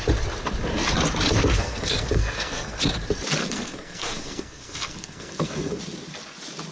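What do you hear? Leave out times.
Footsteps crunching through brush, with twigs and branches scraping and knocking against a canoe hull carried overturned on the shoulders during a portage.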